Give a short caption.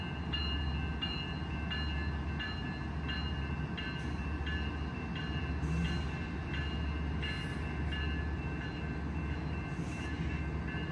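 Several diesel locomotives of a freight train rumbling steadily past at close range.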